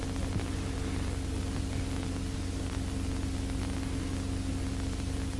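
Steady low electrical hum over a faint hiss, the background noise of the soundtrack, with a couple of faint clicks.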